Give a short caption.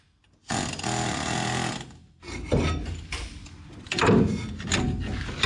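Pneumatic air hammer (air chisel) with a long bit driving out a seized, rusted leaf-spring shackle bolt. It runs in bursts of rapid hammering.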